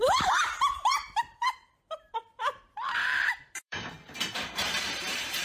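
A person's high-pitched squeals in quick succession, then a longer scream. From about three and a half seconds in comes a noisy clatter, like a pile of rods or slats crashing down.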